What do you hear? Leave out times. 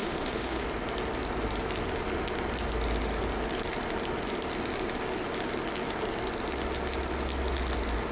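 A thin stream of hot water poured slowly and steadily from a drip kettle onto coffee grounds in a paper filter during a hand-drip pour-over, a steady soft trickle. A faint low hum comes and goes a few times.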